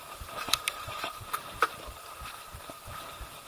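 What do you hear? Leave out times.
Mountain bike rolling down a dirt singletrack: tyre noise and rattling from the bike.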